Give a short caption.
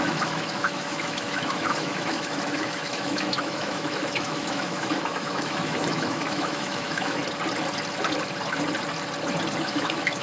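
Aquarium water trickling and splashing in a steady rush, the flow through the sump and tank system.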